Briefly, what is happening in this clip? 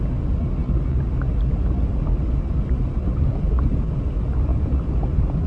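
Underwater ambience: a steady, muffled low rumble of water, with a few faint clicks scattered through it.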